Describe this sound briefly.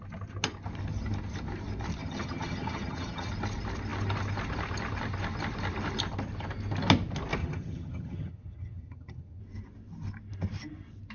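Small electric driver spinning a case trimmer's cutter against a 6.5 Creedmoor brass case, trimming it to length.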